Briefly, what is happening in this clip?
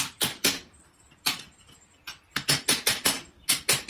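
Hammer tapping cold sheet steel: a cut steel flower piece hammered against a wooden stump in several quick bursts of rapid light blows, with pauses between them and only a few scattered clinks later on.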